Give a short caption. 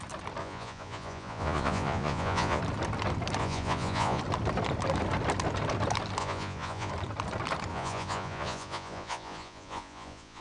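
Horses' hooves clip-clopping on stone paving as horse-drawn carriages move along, a dense patter of many hoofbeats.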